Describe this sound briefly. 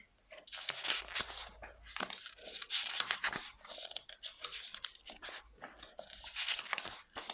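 Pages of a thick paperback book turned by hand, one after another.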